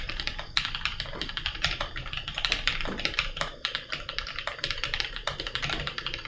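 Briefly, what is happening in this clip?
Fast, continuous typing on a mechanical keyboard fitted with lubed KTT Strawberry linear switches, an acrylic plate and Akko cherry-profile keycaps.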